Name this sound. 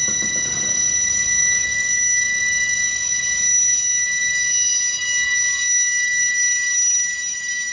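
freight train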